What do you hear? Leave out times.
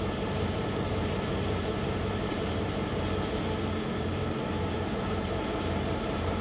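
Diesel-electric locomotives, a P class and a T class, idling at a standstill: a steady engine note with an even, regular low throb.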